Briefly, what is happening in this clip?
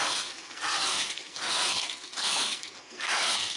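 Straw broom of dried stalks sweeping bare packed dirt.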